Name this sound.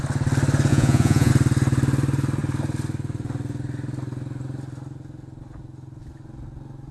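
vehicle engine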